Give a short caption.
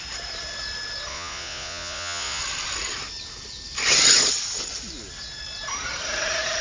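Scale RC crawler trucks driving along a muddy trail, their small electric motors and geared drivetrains whining as the tyres squelch and crunch through mud and roots.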